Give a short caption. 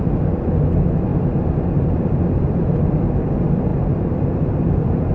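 Jet airliner flying high overhead: a steady, low rumble of distant jet engines.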